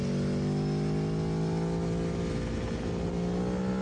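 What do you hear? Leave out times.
Aprilia Tuono V4's V4 engine heard onboard at speed, its pitch rising under hard acceleration, stepping down suddenly at upshifts and falling away on the brakes into corners, several times over. A steady rush of wind runs under it.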